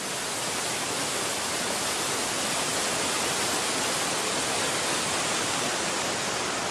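Mountain stream cascading over rocks: a steady rush of white water.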